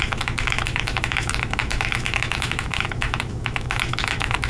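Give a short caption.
Continuous fast typing on a Zoom65 mechanical keyboard with lubed Outemu Sky 62g switches on a polycarbonate plate, in a case packed with foam.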